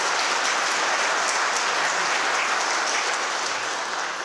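An audience applauding, easing off slightly near the end.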